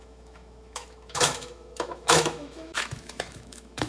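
Clatter and sharp taps of a bagel being handled at a toaster and set down on a paper towel: about eight knocks and clicks, the loudest a second and a half and two seconds in, over a steady faint hum.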